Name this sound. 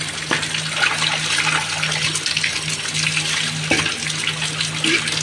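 water splashing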